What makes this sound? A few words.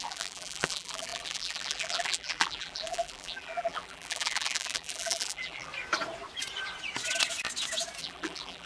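birds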